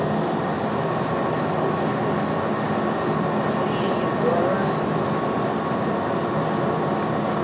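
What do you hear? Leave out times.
CO2 laser engraver running steadily while it rasters a photo into wood: an even mechanical hum from the machine, with no clear strokes or changes.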